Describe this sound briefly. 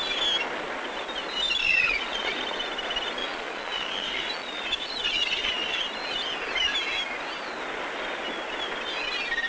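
A flock of gulls calling, many short overlapping cries over a steady rushing background noise.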